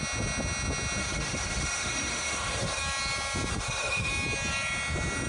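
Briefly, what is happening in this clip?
Electric heat gun running: a steady fan whine made of several high tones, with its hot air blast buffeting the microphone in an irregular low rumble. It is shrinking marine heat-shrink tubing over a coax connector.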